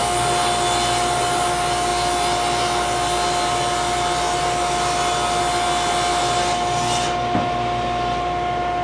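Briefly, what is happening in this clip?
Table saw running with a steady motor whine while it cuts through a hardwood checkerboard panel, in several edited passes.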